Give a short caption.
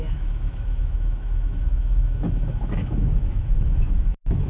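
Steady low rumble of a moving car heard from inside the cabin, engine and tyres on a wet road.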